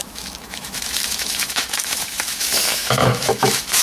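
Plastic bubble wrap crinkling and rustling as it is handled and pulled open by hand, the crinkling getting louder and busier about three seconds in.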